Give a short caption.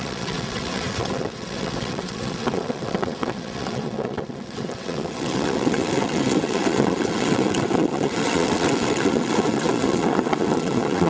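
Wind buffeting the microphone on a sailboat under way, over a steady low drone.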